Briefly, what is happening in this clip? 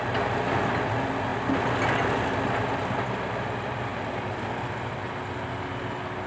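Komatsu PC120-5 hydraulic excavator running steadily, its engine giving a hum with a held tone. About five sharp knocks.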